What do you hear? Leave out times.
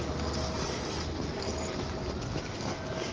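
Footsteps on wet, slushy pavement, with a faint steady hum underneath.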